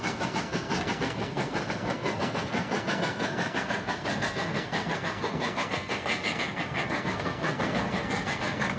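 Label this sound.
steam train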